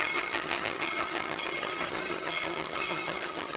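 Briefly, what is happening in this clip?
Two-foot gauge steam locomotive approaching under a heavy working load, its exhaust chuffing in a fast, even rhythm that grows steadily louder.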